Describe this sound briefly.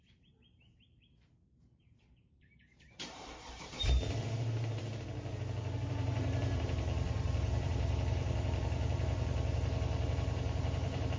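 Mercedes E55's 5.4-litre V8 cold-starting through an open exhaust: long-tube headers, X-pipe, no catalytic converters or resonators, full 3-inch pipes to stock mufflers.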